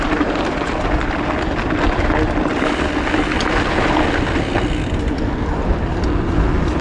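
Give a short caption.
Mountain bike riding over a dirt trail: steady rolling and rushing noise with scattered small clicks and rattles from the bike.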